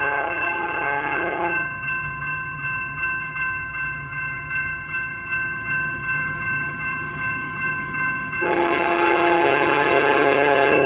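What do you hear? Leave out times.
Railroad grade-crossing bell ringing steadily as a BNSF freight train approaches.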